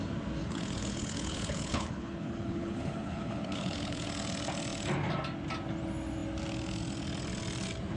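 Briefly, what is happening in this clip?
Cat 308E2 mini excavator's diesel engine running steadily with a constant hydraulic whine, with a few short knocks from the undercarriage and track.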